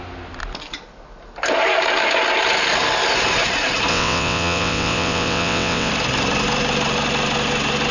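Freshly rebuilt FSO Warszawa M20 four-cylinder side-valve petrol engine on a test stand catching suddenly just under two seconds in, running fast at first and then settling into a steady idle by about four seconds in. The engine is still cold.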